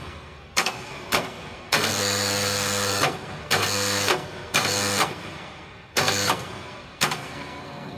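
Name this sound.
contactor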